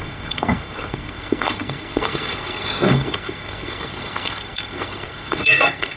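A person chewing a mouthful of prawn and vegetable stir fry, with soft wet mouth sounds. A few sharp clicks come about five and a half seconds in.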